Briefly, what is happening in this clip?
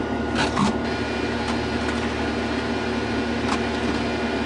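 Steady room hum broken by a few short scuffs and knocks from old carpet being worked up off the floor across the room.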